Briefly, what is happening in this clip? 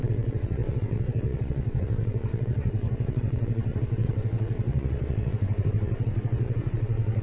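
Motorcycle engine running steadily at a low, even speed, with a fast, regular pulse.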